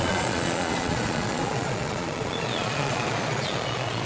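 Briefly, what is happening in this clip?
City transit bus driving away from the stop, its engine a steady low hum that slowly fades as it recedes, with a few birds chirping briefly.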